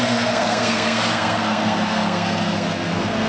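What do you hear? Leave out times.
Engines of historic saloon race cars running hard as a close pack drives past, a dense mix of engine notes rising and falling as the cars come and go.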